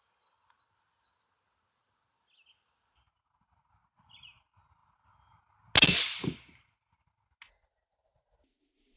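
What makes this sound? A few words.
rifle shot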